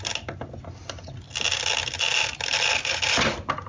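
A sealed lead-acid battery is wiggled and pulled out of a plastic battery case, rubbing and scraping while the Velcro pad under it rasps as it tears loose. A single sharp knock comes about three seconds in.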